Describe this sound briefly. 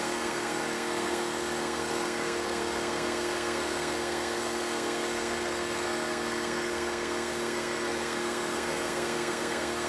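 Pressure washer running steadily while its foam cannon sprays soap foam: an even motor whine under a continuous spray hiss.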